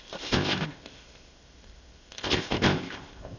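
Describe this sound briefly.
A few thumps and knocks.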